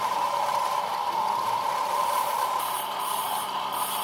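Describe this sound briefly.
Drill press running, its Forstner bit boring holes into a wooden block, with a steady motor whine and low hum.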